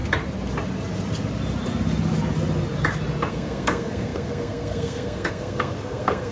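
Irregular sharp knocks of a butcher's cleaver chopping a goat's head on a block, over a steady low hum.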